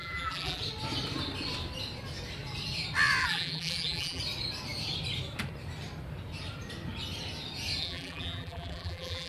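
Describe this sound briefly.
House crows cawing now and then.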